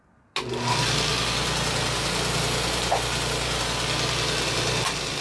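Grizzly G1015 2x72 belt grinder switched on about half a second in and running freely with no work on the belt: a steady motor hum under the hiss of the moving belt, with one short knock about three seconds in. Near the end the motor is switched off and the grinder starts to wind down.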